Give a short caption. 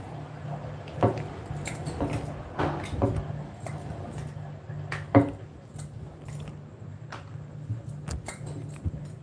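Wooden rolling pin rolling and knocking on a stone countertop as puri dough is rolled out, with metal bangles on the wrists jingling in irregular clicks and rattles. A steady low hum runs underneath.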